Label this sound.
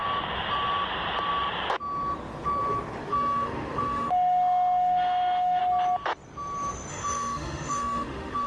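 backup alarm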